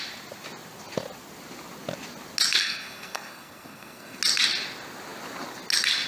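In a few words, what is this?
clicker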